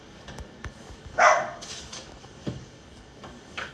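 A short animal call about one and a half seconds in, with a fainter one near the end.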